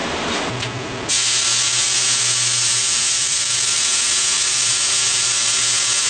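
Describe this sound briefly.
Hypertherm plasma cutter cutting steel plate.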